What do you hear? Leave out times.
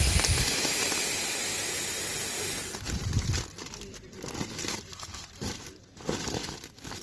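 Air hissing steadily out of the valve of an inflatable plastic beach ball as it is squeezed flat, with crinkling of the plastic.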